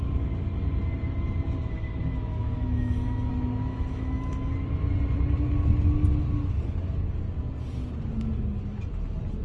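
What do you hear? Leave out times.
Coach engine running at low speed, heard from inside the cabin: a steady low rumble with a faint whine that wavers slowly in pitch.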